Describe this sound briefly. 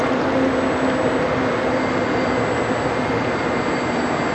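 Steady rushing wind noise on the microphone, with the low steady hum of a 3D-printed RC jet boat's brushless motor and jet pump running.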